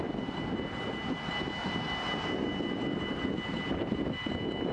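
Level-crossing warning bells ringing steadily as two held high tones, over a loud continuous rumbling noise.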